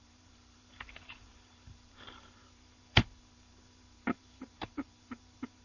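Handling noise: scattered sharp clicks and taps, one loud click about halfway through, then a quick run of five or six clicks near the end, over a faint steady hum.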